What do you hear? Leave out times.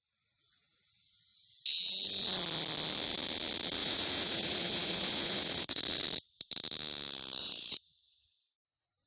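Cicada calling close by.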